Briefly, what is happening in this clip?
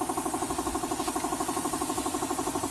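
Portable air compressor running with a steady drone, while a spray gun hisses as it sprays.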